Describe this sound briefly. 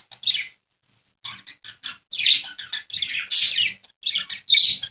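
Sheet of pink origami paper crinkling and rustling in short, irregular crackles as it is creased and shaped by hand into a boat.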